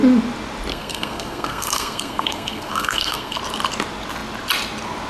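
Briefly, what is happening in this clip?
Boiled crawfish being peeled and eaten: irregular sharp cracks and snaps of shells breaking by hand, mixed with chewing.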